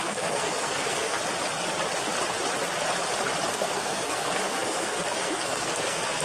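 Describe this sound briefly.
A stream of running water rushing steadily, with no change in level.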